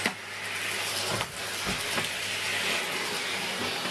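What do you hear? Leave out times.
Henry canister vacuum cleaner running with a steady hum and rush of air while its floor tool is pushed about on carpet.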